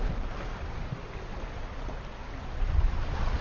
Old Town, Constanța, Roumanie - dancing on the black sea
Quand la vague devient danseuse et qu'elle transporte dans ses mouvements les rêves d'un voyageur
Constanța, Romania, 28 August, 12:00